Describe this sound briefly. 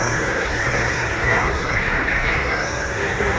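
Several 1:10 electric RC GT cars with 17.5-turn brushless motors racing: a high-pitched motor whine that rises again and again as the cars accelerate out of the corners.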